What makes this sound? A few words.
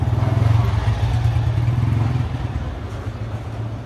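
motorcycle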